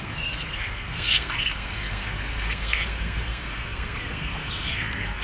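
Outdoor ambience of several small birds chirping in short rising and falling calls, over a steady background hiss of insects.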